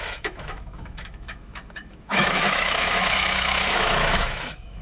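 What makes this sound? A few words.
reciprocating saw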